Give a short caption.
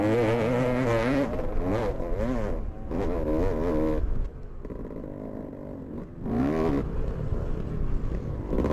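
Motocross dirt bike engine heard from on board, revving up and dropping back over and over as the rider accelerates and shifts around the track.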